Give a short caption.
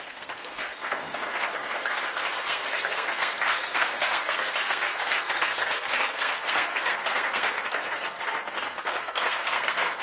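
Theatre audience applauding: dense, sustained clapping from a full house.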